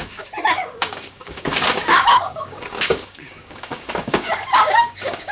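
A dog biting and tearing at a cardboard box: repeated ripping, crumpling and scraping of cardboard.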